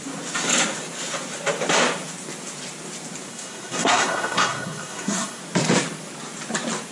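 Toaster oven door opened and a metal tray pulled out and set down on a workbench: a few separate metallic clanks and knocks, the loudest about four seconds in.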